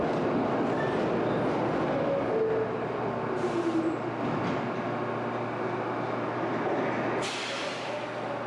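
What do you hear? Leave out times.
New York City subway train moving through the station: a steady, loud run of wheels and motors with a low hum, some wavering whines, and two short hisses.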